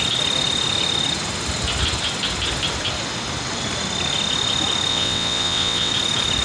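An insect trilling in one steady high note, which breaks off about a second in and starts again after a few seconds. Short ticking clicks come in the gap, over a steady background hiss.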